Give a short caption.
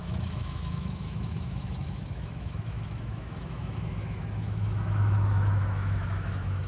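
Road traffic: vehicles passing by over a steady low rumble.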